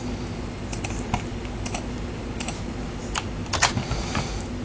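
Irregular keystrokes on a computer keyboard: scattered light clicks with gaps between them, a few coming close together about three to three and a half seconds in.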